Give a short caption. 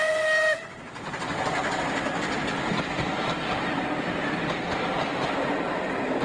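Bulleid light Pacific steam locomotive approaching with a passenger train, its running sound growing steadily louder.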